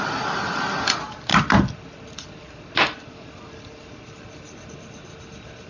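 Small electric fan running with a steady whir, switched off about half a second in. Two thuds follow, then a single sharp click about two and a half seconds in.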